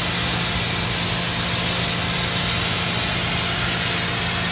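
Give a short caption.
Pressure washer spraying a jet of water onto a carpeted minivan floor mat: a steady hiss of spray over an even low hum from the washer.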